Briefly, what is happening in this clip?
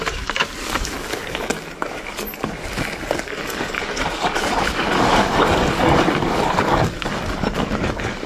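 Mountain bike riding down a rocky, leaf-strewn dirt trail: tyres crunching over dry leaves and loose stones, with dense clicks and rattles from the bike over the bumps.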